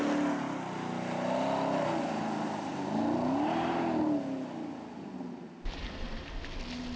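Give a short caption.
Porsche Cayenne Turbo's twin-turbo 4.5-litre V8 revving up and down again and again as the SUV drives through mud and standing water on the trail.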